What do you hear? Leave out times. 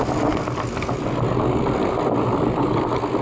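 Fat bike rolling fast down a dirt forest trail: tyre noise on the ground, wind noise on the camera microphone, and short rattles and knocks as the bike goes over bumps.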